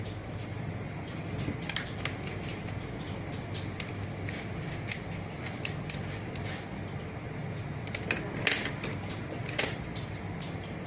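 Small plastic clicks and handling noises as a USB charging cable is plugged into a clip-on LED ring light power bank and then into a smartphone, with the sharpest clicks about eight and a half and nine and a half seconds in, over a steady low hum.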